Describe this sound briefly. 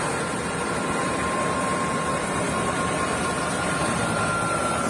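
Tractor-driven threshing machine running steadily as dry mustard stalks are fed in by hand. The tractor engine and the beating drum make a dense, continuous din, with a steady high whine from the spinning machinery over it.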